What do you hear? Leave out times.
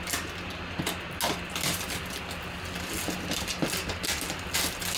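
Plastic shrink wrap being cut and peeled off a Panini One hobby box: irregular crackling and clicks of the wrap and box being handled.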